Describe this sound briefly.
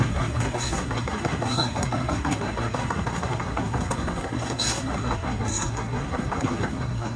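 Tracked excavator's diesel engine running steadily as it travels, its steel tracks clanking with sharp squeaks now and then, while a felled tree trunk held in its grapple drags and scrapes through the dirt.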